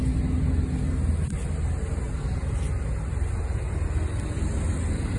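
Semi truck's diesel engine idling, a steady low rumble.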